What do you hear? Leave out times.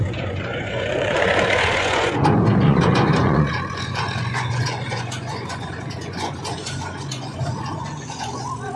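Diesel engines of a tractor and a JCB 3DX backhoe loader running and working, with a few louder scraping and clanking noises from the loader bucket and the steel tipping trolley.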